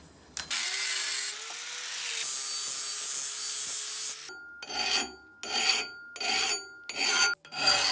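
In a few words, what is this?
angle grinder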